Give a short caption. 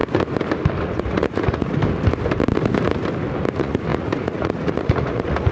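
Pirotecnia López aerial fireworks display: a dense, continuous crackle of many small reports, with louder pops scattered irregularly through it.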